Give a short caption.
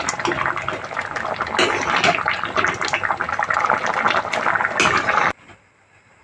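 Metal ladle scraping and clinking against a metal kadai while stirring a thick, simmering gourd and lentil curry, with a few sharper knocks of the ladle on the pan.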